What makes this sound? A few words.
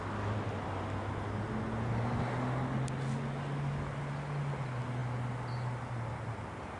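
vehicle engine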